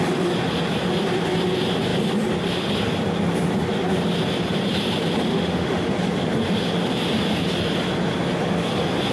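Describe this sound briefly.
Toronto subway train running through the tunnel between stations, heard from inside the car: a steady rumble of wheels on rail with a low motor hum.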